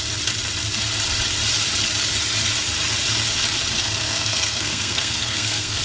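Sliced napa cabbage sizzling steadily in hot oil in a wok as it is stirred and tossed with a wooden spatula.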